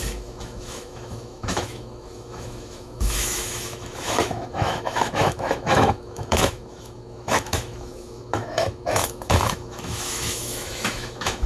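A cardboard trading-card box being handled on a wooden table: scattered taps, clicks and knocks with brief rustling, the sharpest clicks clustered in the middle.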